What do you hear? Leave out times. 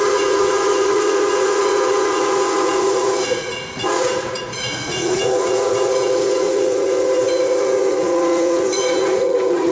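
Steam whistle of an ALCo-built 2-8-2 Mikado locomotive blowing a chord of several tones in long blasts.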